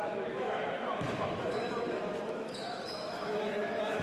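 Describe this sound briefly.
Basketball game in an echoing gym: a ball bouncing on the hardwood floor, sneakers squeaking in short high bursts, and players' and onlookers' voices.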